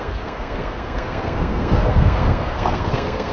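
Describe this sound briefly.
Wind buffeting the camera microphone in gusts over the wash of sea water against shoreline rocks.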